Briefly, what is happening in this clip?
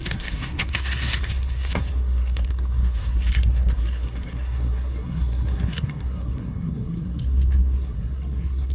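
Kitten mewing.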